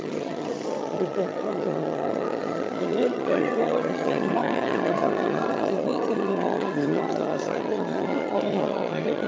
Brugge, België - Bruges belfry
Belfort. A flood of tourists near the belfry, whose carillonneur plays with an undeniable talent.
Brugge, Belgium